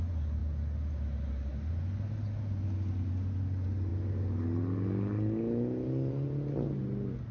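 Ferrari 812 Superfast's naturally aspirated V12 pulling away at low revs. Its note then climbs steadily for about three seconds, drops abruptly around seven seconds in, and settles lower and quieter as the car drives off.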